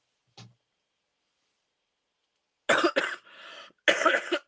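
A woman coughing: two sharp coughs about three seconds in, a breath, then a longer fit of several coughs near the end.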